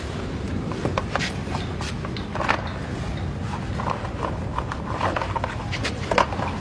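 Irregular clicks and rustles of hands handling clear silicone tubing at a small submersible water pump in a plastic bucket, over a steady background hiss.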